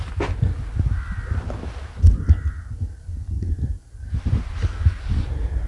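A bird calling faintly twice, about a second in and again around two and a half seconds in, over a low rumble and a single knock from the phone being carried.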